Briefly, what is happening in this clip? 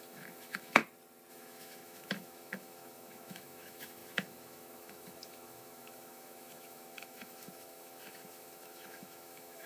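A steady electrical hum runs under a scattered series of sharp clicks and cracks.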